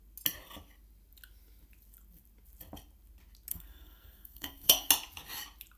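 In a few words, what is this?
cutlery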